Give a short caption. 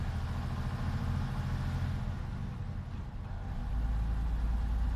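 Jelcz 043 bus's diesel engine heard from inside the cabin, pulling away and accelerating.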